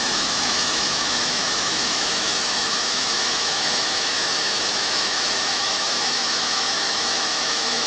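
Electric hand drill running steadily, spinning a metal plumb bob against sandpaper held by hand, giving a steady, even hiss of sanding.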